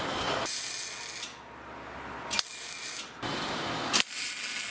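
Wire-feed (MIG) welding: several short runs of arc hiss and crackle, each about a second long, with breaks between them. A rasping scrape of hand-work on the metal comes just before the first weld.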